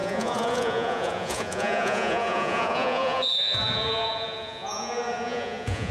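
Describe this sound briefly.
Basketball being dribbled on a hardwood gym floor, repeated bounces echoing in the large hall.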